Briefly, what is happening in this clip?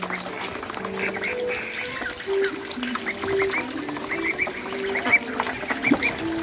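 A flock of domestic ducks calling with many short, low quacks, mixed with light splashing as they dabble in a tub of water.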